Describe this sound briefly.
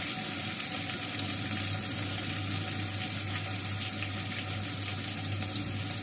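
Sliced onions and ginger-garlic paste sizzling steadily in hot oil in an aluminium pot. The paste is being fried until its raw taste is cooked out.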